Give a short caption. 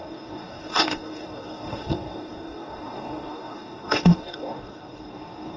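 A fishing magnet on a rope knocking against creek rocks.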